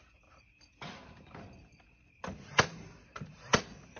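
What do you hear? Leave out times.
Cordless framing nail gun firing nails into the lumber of a wooden frame.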